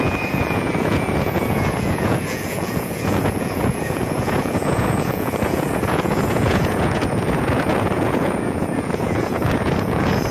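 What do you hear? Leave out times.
Passenger train running, heard from an open doorway: a steady rumble of wheels on the track mixed with wind buffeting the microphone.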